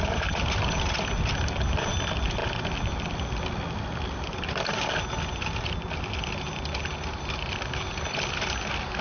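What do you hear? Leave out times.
A bicycle rattling and clinking as it rolls along, over a low steady rumble.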